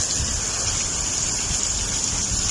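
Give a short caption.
Steady rain falling in a thunderstorm.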